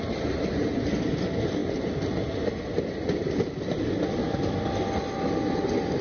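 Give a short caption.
Blue ICF passenger coaches of an Indian Railways express running past at speed.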